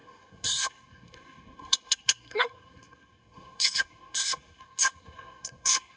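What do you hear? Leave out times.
A horse cantering on a lunge line over indoor arena sand, heard as a string of short, sharp noises at uneven intervals, some clipped and some a little longer.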